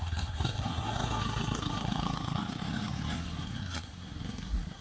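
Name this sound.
motorcycle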